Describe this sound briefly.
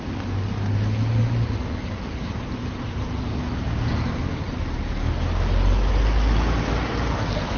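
Road traffic on a wet city street.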